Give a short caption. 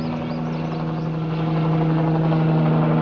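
Propeller aircraft flying over.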